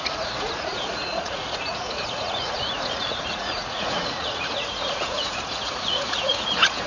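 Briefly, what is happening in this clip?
Two-week-old piglets squeaking and squealing in short, high bursts as they jostle to suckle at a sow lying in straw, over the rustle of the straw, with a few sharp clicks later on.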